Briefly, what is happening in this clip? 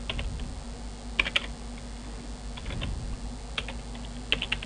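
Typing on a computer keyboard: irregular keystrokes in short clusters with pauses between them, over a steady low electrical hum.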